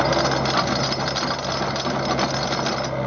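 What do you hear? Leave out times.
Micro Drill auger rig drilling into bedrock shale: the rig's engine runs steadily under load while the turning auger grinds and rattles in the hole.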